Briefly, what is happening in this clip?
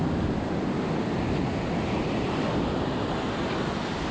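Ocean surf washing up a sandy beach.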